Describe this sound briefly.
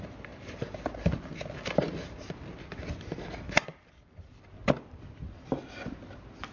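Headphone packaging being handled: cardboard box parts and plastic wrapping scraping, rustling and clicking in irregular bursts.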